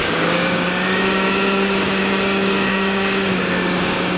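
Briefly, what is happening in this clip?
Buzz of a Bixler-type foam RC plane's electric motor and propeller, heard from the onboard camera with wind rushing past.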